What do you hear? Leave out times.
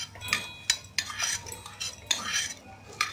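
A metal spoon scraping and clinking against a frying pan as roasted coconut pieces, chana dal and peanuts are pushed out and drop into a stainless-steel mixer-grinder jar. It makes an irregular run of metallic clinks and clatters, some ringing briefly.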